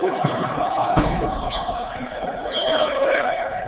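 Dodgeballs bouncing and striking on a hardwood gym floor: a few sharp thuds over background voices.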